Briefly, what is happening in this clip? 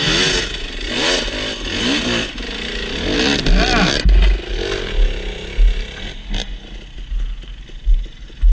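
Dirt bike engine revving in bursts, its pitch rising and falling as the bike is worked up over rocks, with clattering and scraping.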